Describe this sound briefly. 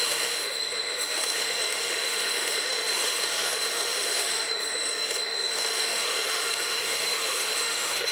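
Lesu DT60 RC bulldozer's electric drive motors and gearboxes running with a steady high whine, over the rattle of its gears and crawler tracks as it moves.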